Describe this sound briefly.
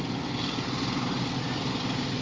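Steady low drone of docked ships' diesel engines idling at the pier, with a fainter, higher hiss that swells a couple of times.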